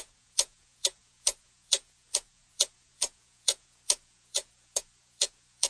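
Clock ticking steadily, sharp even ticks a little over two a second.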